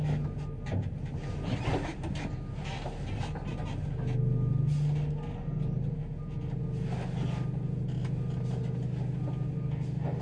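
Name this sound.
backup alarm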